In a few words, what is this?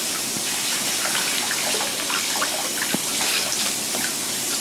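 water tap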